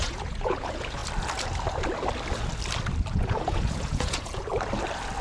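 Inflatable boat being rowed across a lake: repeated splashes of oar strokes in the water. A steady low rumble of wind on the microphone runs underneath.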